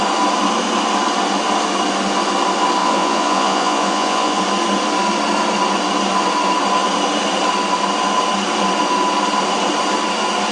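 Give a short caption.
Ninja Creami ice cream maker running a ReSpin cycle.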